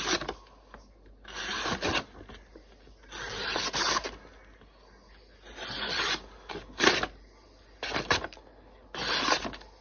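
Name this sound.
knife cutting paper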